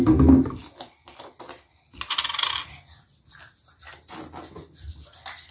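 A plastic mouthwash bottle being handled at a sink counter: a loud knock as it is grabbed, then a short scratchy rattle about two seconds in as its cap is worked, then softer rubbing and handling.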